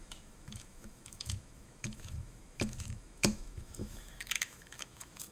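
Scattered light clicks and taps of small plastic parts being handled on a table: a lube bottle and the pieces of a Yuxin Little Magic 3x3 speed cube during reassembly, with the sharpest clicks about two and a half and three seconds in.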